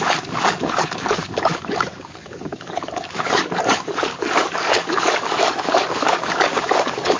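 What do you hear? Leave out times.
Water splashing and dribbling as a plastic toy truck is swished and scrubbed by hand in shallow muddy water.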